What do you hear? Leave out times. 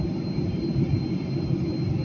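Steady engine and airflow rumble inside an airliner cabin on a landing approach, with a thin, steady high whine above it.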